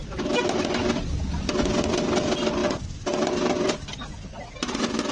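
A hand tool scraping the inside of a scooter's plastic body panel in about five rasping strokes, with short pauses between.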